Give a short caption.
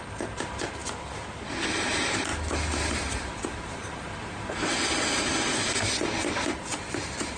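Scattered light clicks and taps with soft rustling as a small plastic model tripod is handled, turned over and set back down on a cutting mat. One sharper click stands out late on.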